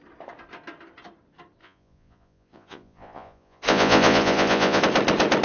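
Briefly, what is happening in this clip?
Metal clicking and rattling as the belt of .50 caliber cartridges is handled at the gun.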